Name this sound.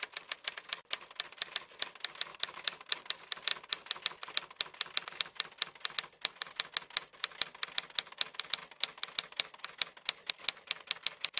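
typewriter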